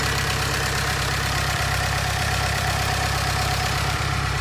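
Old Komatsu bulldozer's diesel engine running steadily at idle with an even, purring beat, running again after a makeshift repair.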